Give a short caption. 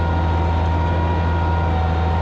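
Oliver 77 tractor's six-cylinder engine running steadily at a constant pitch under load, pulling a plow through the soil.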